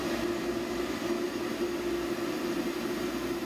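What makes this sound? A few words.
hum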